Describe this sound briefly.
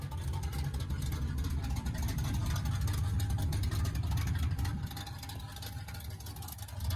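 1979 Chevrolet Camaro's engine running at idle on its first start-up, a steady low exhaust rumble with dense firing pulses.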